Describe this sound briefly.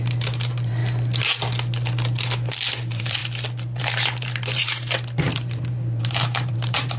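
Clear plastic shrink-wrap being torn and peeled by hand off a small cardboard box: continuous irregular crinkling and sharp crackles. A steady low hum lies underneath.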